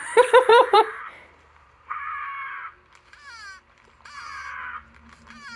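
A man imitating a bird call with four quick, loud warbling whoops. Then come repeated buzzy squawks and short runs of falling chirps like a bird's, all heard through a laptop speaker.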